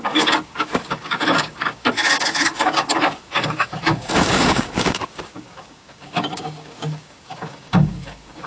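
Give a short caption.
Hands working on a lathe's motor mounting and drive: irregular clicks, knocks and rubbing scrapes of metal parts being handled.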